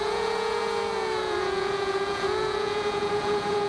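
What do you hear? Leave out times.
Walkera Rodeo racing quadcopter's motors and propellers whining, heard from on board, the pitch rising and falling with the throttle.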